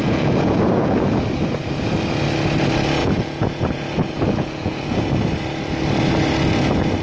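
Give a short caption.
Zanella ZR 250 LT dual-sport motorcycle's single-cylinder engine running as it is ridden along a dirt road, its note dropping and rising a few times. Wind buffets the microphone throughout.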